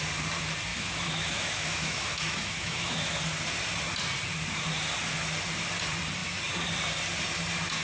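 Air rowing machine in steady use: the fan flywheel whirs, swelling with each pull about every two seconds, with a light click on some strokes.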